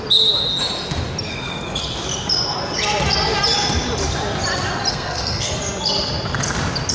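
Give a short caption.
Indoor basketball game on a hardwood court, echoing in a large hall: a ball bouncing on the floor, sneakers squeaking in short high chirps, and players calling out.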